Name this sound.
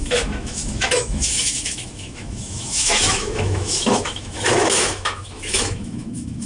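aluminium parts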